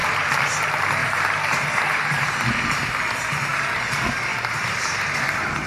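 Audience applauding steadily, with no break, as a speaker is welcomed onto the stage.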